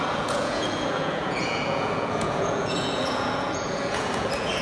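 Badminton rally: several sharp pops of rackets striking the shuttlecock and short squeaks of players' shoes on the court floor, over a steady hubbub that echoes in the hall.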